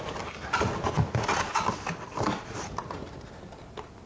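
A cardboard mailing box being handled: quick knocks, taps and rustles of cardboard for about two and a half seconds, then it goes quieter.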